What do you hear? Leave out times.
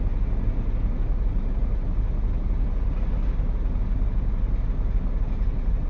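Komatsu PC210 hydraulic excavator's diesel engine running steadily while it loads soil into a dump truck, with a few clunks and clatters of the bucket and falling dirt.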